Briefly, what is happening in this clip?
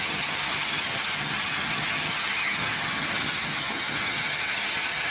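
Hair dryer blowing with a steady rushing hiss.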